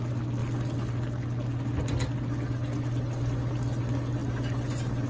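Food simmering in pots on a stovetop: a steady, soft bubbling over a steady low hum, with a faint clink about two seconds in.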